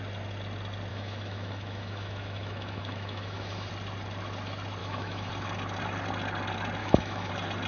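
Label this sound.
electrical hum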